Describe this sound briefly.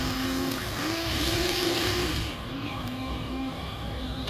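Electric motors of a Huina remote-control toy excavator whining as it works.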